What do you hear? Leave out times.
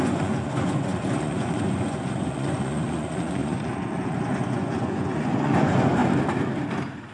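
Tractor engine running steadily under load, driving a soil loader as its conveyor throws earth into a trolley.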